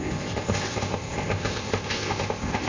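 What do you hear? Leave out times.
Locomotive air horn sounding two long blasts, a short one and a final long one (the grade-crossing signal) over a steady low engine rumble.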